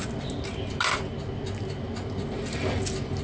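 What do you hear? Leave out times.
A small knife clicking and scraping against a cutting board while hands work raw chicken drumsticks.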